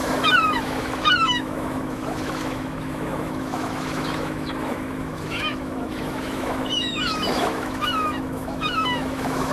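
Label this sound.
boat engine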